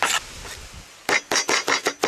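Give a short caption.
Kitchen knife chopping onions on a wooden cutting board.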